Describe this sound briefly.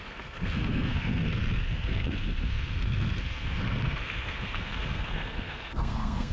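Bicycle tyres rolling over a gravel road, with a steady crackling hiss, while wind buffets the microphone with a heavy low rumble.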